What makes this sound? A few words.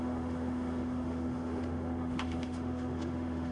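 snowblower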